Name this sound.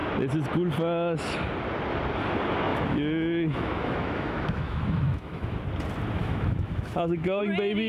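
wind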